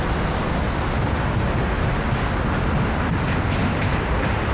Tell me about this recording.
City rush. Two train announcements. Train arrival and departure. Snow is melting.